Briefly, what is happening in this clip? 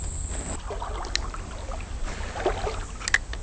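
Shallow creek water sloshing and trickling around someone wading, over a low steady rumble, with a few light clicks.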